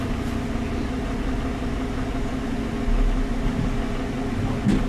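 Steady low hum of room noise, with one sharp click about four and a half seconds in.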